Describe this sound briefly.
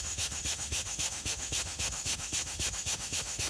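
Fire plow.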